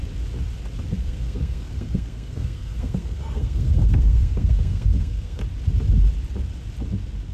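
Heavy rain pelting a vehicle in a downpour so hard the windshield wipers can't keep up, over a deep rumble that swells about three and a half seconds in.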